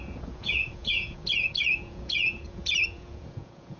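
A bird squawking: a run of about seven short, harsh calls in quick succession, stopping about three seconds in.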